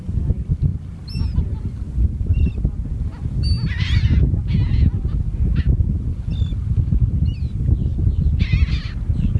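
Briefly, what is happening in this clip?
Birds calling again and again, short high calls scattered through the whole stretch, over a heavy rumble of wind on the microphone.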